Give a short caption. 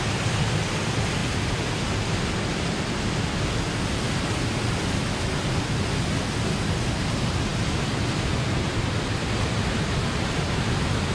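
Mountain creek cascading through a narrow rock gorge, its whitewater making a steady rushing noise.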